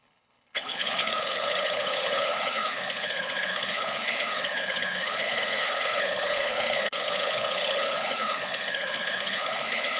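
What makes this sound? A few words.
model engine motor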